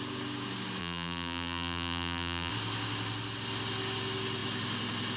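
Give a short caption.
Supercharged 32-valve 4.6-litre V8 being started.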